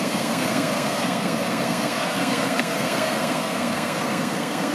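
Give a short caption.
Large ocean waves breaking and washing ashore, a steady roar of surf.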